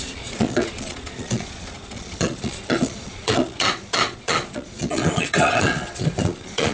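Irregular light metal clinks and knocks, a dozen or so, as a Kohler KT17 engine's cylinder barrel is rocked and worked down over its piston into the bore.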